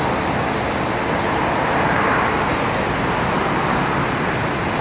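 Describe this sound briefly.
Airbus A380's four turbofan engines heard from the ground as the airliner flies overhead: a steady jet roar that swells and eases slowly.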